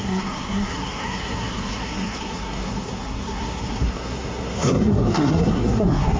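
Electric straw baler running with a steady hum. About four and a half seconds in, it breaks into a louder, rough clattering rumble that continues as the machine works a bale.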